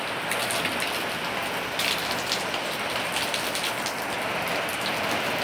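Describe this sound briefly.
Rain shower falling steadily: an even hiss with many separate drops and drips tapping.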